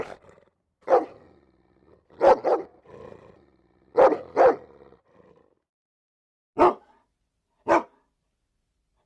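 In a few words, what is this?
dog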